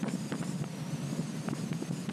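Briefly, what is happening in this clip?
Touring motorcycle's engine running steadily at cruising speed, heard from the rider's seat with wind buffeting the microphone.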